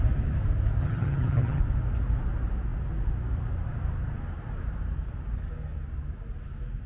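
City street traffic: a steady low rumble of road vehicles under a haze of street noise, gradually fading out.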